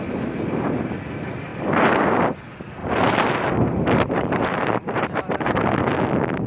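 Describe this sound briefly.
Rumble of a car in motion with wind noise on the microphone.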